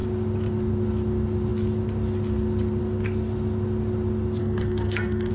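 Close-up chewing and biting of crisp cucumber slices, with a burst of crunching about three-quarters of the way through, over a steady low electrical hum.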